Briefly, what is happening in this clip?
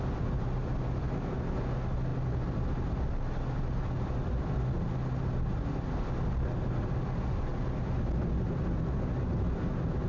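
Steady engine and road noise of a moving car heard from inside, a constant low drone with no change in pace.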